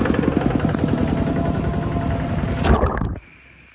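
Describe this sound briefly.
A small engine running loudly close by.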